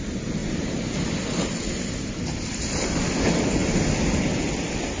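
Small waves breaking and washing up a sandy beach in a steady surf, swelling a little about halfway through, with wind rumbling on the microphone.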